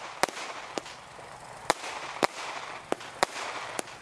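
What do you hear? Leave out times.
WECO 'City of Heroes' compound of three pre-fused consumer firework batteries firing continuously.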